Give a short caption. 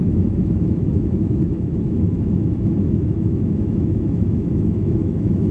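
Steady low rumble of a Boeing 737-800's CFM56-7B turbofan engines and rushing air, heard inside the passenger cabin during the climb after takeoff.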